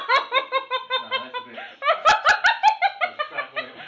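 Several men laughing out loud together in quick, repeated bursts of laughter.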